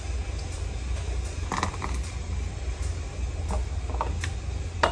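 Scattered light clinks and knocks of a ladle and canning funnel against glass canning jars as hot jam is ladled in, the loudest about five seconds in, over a steady low hum.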